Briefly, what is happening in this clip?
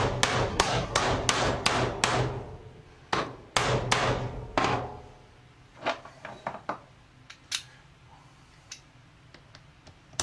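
Ball-peen hammer striking a new wheel bearing into a Polaris Outlaw's aluminium rear carrier hub.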